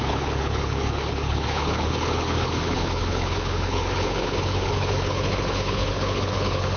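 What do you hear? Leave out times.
Petrol engine of a construction material hoist running steadily as it winches a loaded cage of blocks upward.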